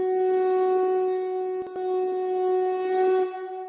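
A conch shell (shankh) blown in one long, steady note that eases off shortly before the end.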